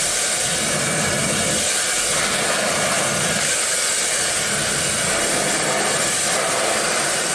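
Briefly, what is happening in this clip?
Conair InfinitiPRO DigitalAIRE hair dryer with a concentrator nozzle fitted, switched on.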